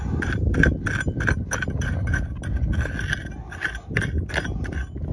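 Digging pick striking hard ground over and over, about three strikes a second, each with a short ring, as a deep detector target is dug out.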